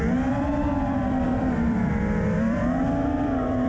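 FPV racing quadcopter's brushless motors and propellers whining in flight, heard from the drone's own camera. The pitch swells and eases twice as the throttle is worked, over a low rumble of wind.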